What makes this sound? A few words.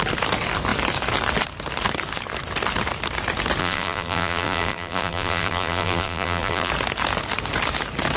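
rain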